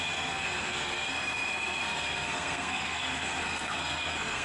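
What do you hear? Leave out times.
Cast stretch-film production line running: a loud, steady machine noise with a constant high whine.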